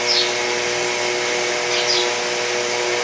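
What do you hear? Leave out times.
Steady mechanical hum with a hiss and several held tones, from a running fan or similar appliance.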